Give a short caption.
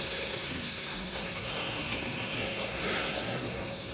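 High-pitched whine of a small electric motor and gearbox driving a 1/32-scale RC model vehicle.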